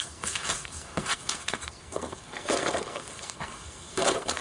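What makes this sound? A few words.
mallet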